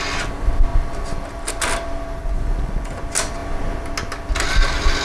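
TIAC CD532E CD-ROM drive loading and reading a CD-R: a few sharp mechanical clicks and knocks at uneven intervals over the computer's steady hum.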